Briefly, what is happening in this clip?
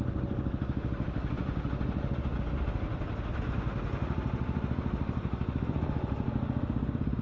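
LML NV scooter's two-stroke engine running at low speed while it crawls through a jam of trucks, cars and motorcycles.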